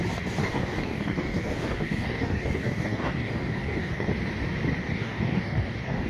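Passenger train running at speed: a steady, loud rumble of the coach and wheels on the track, with wind buffeting the microphone and a thin steady whine above it.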